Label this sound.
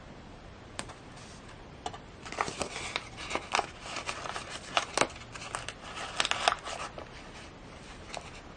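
sticker sheet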